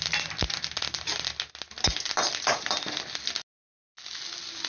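Cumin seeds and black peppercorns crackling in hot oil in a kadai, with a couple of sharper clicks. After a brief cut-out near the end, a faint steady sizzle of chopped onion frying.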